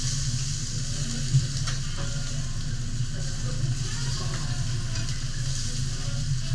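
Kobe beef steak sizzling steadily on a teppanyaki griddle while the chef cuts and turns it with a knife and spatula, over a steady low hum, with one sharp click about one and a half seconds in.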